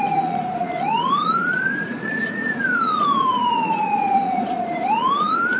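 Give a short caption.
Ambulance siren on wail, heard from inside the cab.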